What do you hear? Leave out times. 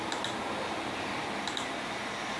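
A handful of short, sharp clicks from a computer's mouse and keyboard, spaced irregularly and several in quick pairs, over a steady faint hiss.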